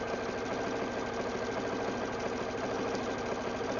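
Pfaff creative icon computerized sewing machine running at a steady speed on its Start-Stop control, the needle stitching in a rapid, even rhythm over a constant motor hum.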